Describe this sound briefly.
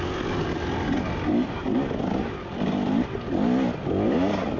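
Motocross dirt bike engine revving hard under race riding, its pitch rising and falling again and again.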